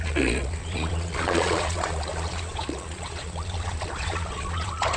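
Shallow pond water splashing and sloshing as people wade and handle fish in a drained fish pond, with the sharpest splash about one and a half seconds in, over a steady low hum.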